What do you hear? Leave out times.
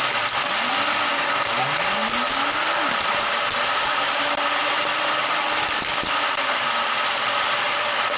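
Plastic Lego bricks clicking and rattling in quick, irregular taps as pieces are picked through and pressed together, over a faint steady hum.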